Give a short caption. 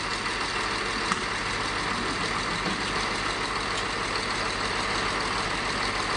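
RA1 diesel railbus idling while it stands at the platform, a steady engine rumble.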